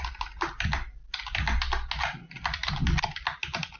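Typing on a computer keyboard: quick runs of key clicks, with short pauses about a second in and again about two and a half seconds in.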